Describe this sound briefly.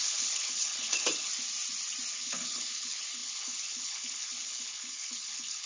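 Chopped onions and green chillies frying in hot oil with a steady sizzle that slowly grows quieter.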